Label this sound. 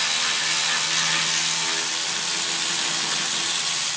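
power tool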